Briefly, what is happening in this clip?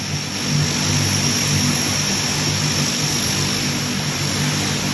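Four Allison turboprop engines of a Lockheed L-188 Electra airtanker running on the ground, propellers turning, while its retardant tank is reloaded with the engines left running. A steady drone with a constant high turbine whine over it.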